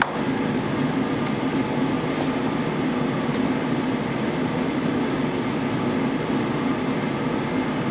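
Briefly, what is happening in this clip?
Kitchen knife slicing pork belly on a thick cutting board.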